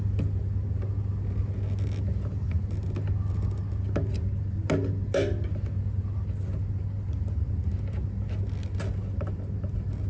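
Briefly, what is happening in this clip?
Scattered metal clicks and short scrapes of pliers gripping and working a hose clamp on a hose under a motorcycle fuel tank.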